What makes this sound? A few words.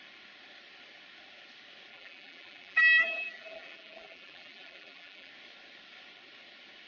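train horn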